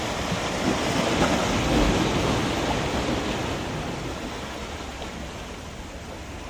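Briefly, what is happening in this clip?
Sea waves washing and splashing against the rocks and concrete blocks of a breakwater, a steady rushing wash.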